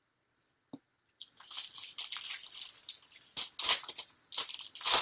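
Foil wrapper of a trading-card pack crinkling and crackling as it is torn open by hand, after a soft knock about a second in.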